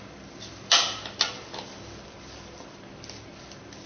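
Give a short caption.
Hands kneading soft gulab jamun dough of ready mix, mashed potato and milk on a plate. A few sharp clicks and knocks of the plate against the stone counter come through.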